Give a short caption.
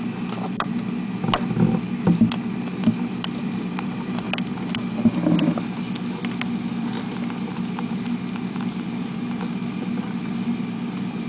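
Beetles grappling on soil, their legs and shells scratching and clicking.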